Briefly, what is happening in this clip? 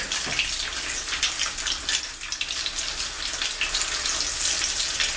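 Salmon patties frying in hot oil in a pan over medium-high heat: a steady sizzle full of fine crackling.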